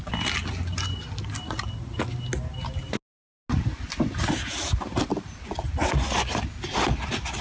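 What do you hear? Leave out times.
Scattered clicks, taps and scrapes of hands handling the plastic door trim, armrest pocket and wiring of a car door, coming at irregular intervals.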